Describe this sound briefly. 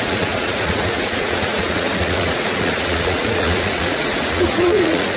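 A small creek running steadily over its bed, an even rush of flowing water.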